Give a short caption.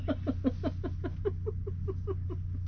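A duck quacking in a quick run of about twenty calls that fall in pitch as the run goes on, over a steady low hum.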